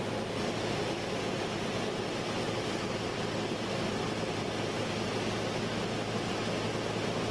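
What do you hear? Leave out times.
Cessna 172's piston engine and propeller running steadily in flight, heard from inside the cabin.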